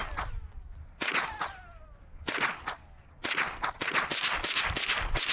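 Ruger 10/22 .22 semi-automatic rifle firing at targets on rocky ground. There are three single shots about a second apart, each followed by a falling ricochet whine, then a quick string of about ten shots over the last two and a half seconds.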